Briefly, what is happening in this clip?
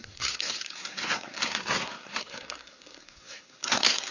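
Crinkling and rustling of a rotted old sack being pulled about and opened by hand.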